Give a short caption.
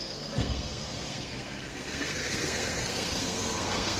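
Street traffic, with a vehicle's rushing tyre and engine noise building and holding steady.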